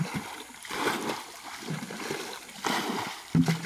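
Muddy water splashing as it is bailed out of a ditch with a bucket on long poles, with two louder splashes about a second and a half and two and a half seconds in.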